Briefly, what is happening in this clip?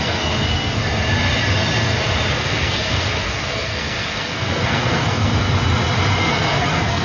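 Container freight wagons rolling past on a tight curve with a steady rumble and clatter of wheels on rail.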